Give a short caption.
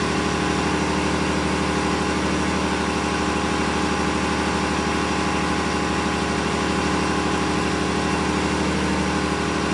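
Steady drone of ship's engine-room machinery running, a constant hum with several steady tones and no change in speed.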